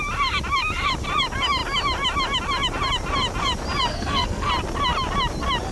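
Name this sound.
gull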